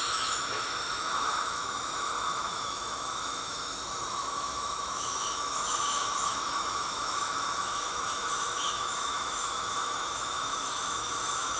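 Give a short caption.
Ultrasonic dental scaler running against heavy tartar on the teeth: a steady high-pitched whine over a constant hiss.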